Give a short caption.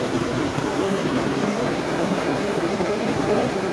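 Steady rush of a fast-flowing, muddy creek swollen by rain, its water running hard over rocks.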